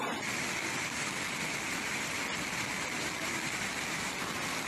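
Fast-flowing floodwater rushing in a steady, noisy stream; the sound changes abruptly about half a second in.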